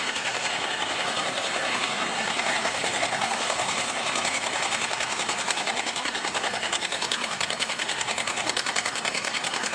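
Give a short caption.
Two-cylinder John Deere tractor engine idling with a rapid, even popping beat.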